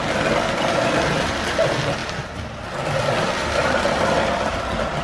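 ILIFE A8 robot vacuum cleaner running on a wooden floor, its suction motor and brushes making a steady whir, with a few brief crackles as it sweeps up spilled cereal.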